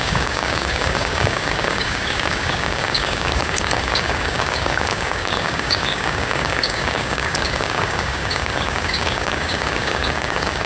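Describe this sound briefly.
Steady rain falling on a river surface and the bank, an even hiss dotted with many small drop ticks.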